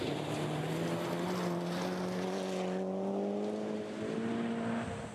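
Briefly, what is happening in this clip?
Rally car engine revving hard on a gravel special stage.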